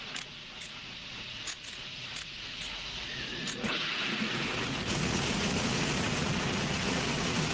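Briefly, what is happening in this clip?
A run of sharp clicks over a low hum.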